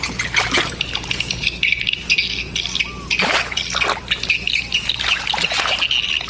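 Hands splashing and scooping through shallow muddy water among weeds: a run of irregular splashes, the biggest about three seconds in.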